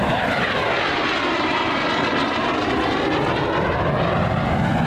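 Aermacchi MB-339 jet trainer's turbojet engine running in a low flyby. A steady loud rush comes with a swirling, sweeping sound as the jet passes.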